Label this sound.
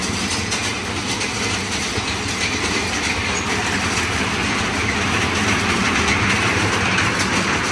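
train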